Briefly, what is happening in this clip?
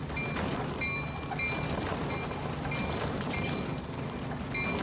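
Ride-on backyard miniature train running along its track: a steady low rumble of the drive and wheels on the rails, with short high-pitched squeaks coming back again and again.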